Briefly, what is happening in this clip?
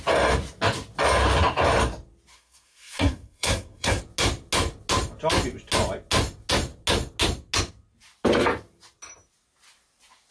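Steel hammer striking at a bench vise to drive a tight pressed-on arbor out of a bronze gear: a few heavy blows.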